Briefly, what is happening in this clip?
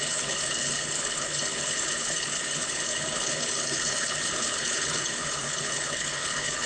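Fluidmaster 400A fill valve refilling a toilet tank after a flush.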